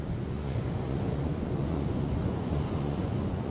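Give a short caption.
Ocean waves breaking in a rushing, rumbling wash, with wind buffeting the microphone.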